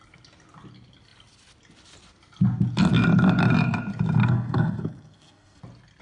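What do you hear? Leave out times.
Wooden and metal handling noises as a basket fruit press is set up.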